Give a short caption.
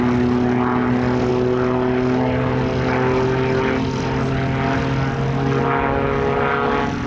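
Propeller engine of a Kestrel Hawk ultralight running steadily in flight.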